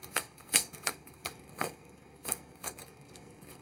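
A tarot deck being shuffled and handled by hand: a string of soft, irregular card clicks and snaps, roughly two or three a second.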